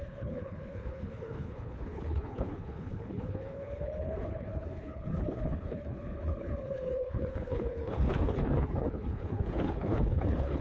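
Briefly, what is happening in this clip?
Outdoor tornado warning siren wailing, sounding a tornado warning. Its pitch rises quickly.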